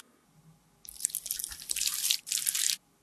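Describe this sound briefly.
Close-up sticky scraping and squishing of thick cream makeup worked with a metal spatula and tweezers against a metal tin and a glass beaker.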